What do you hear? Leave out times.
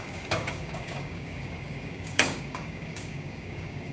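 Torrential rain on a window pane, heard from inside.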